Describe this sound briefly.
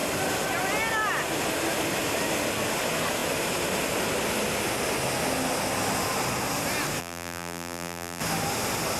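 Large fountain's water jet splashing steadily into its pool, a continuous rushing sound.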